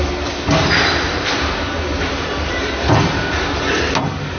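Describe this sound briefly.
A squash ball struck by a racket and rebounding off the front wall.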